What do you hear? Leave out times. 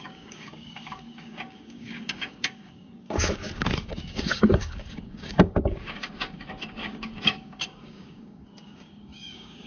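Metal hand tools clicking and clinking on a brake caliper: a ratchet and socket working a caliper bolt, with scattered knocks of tools and parts being handled.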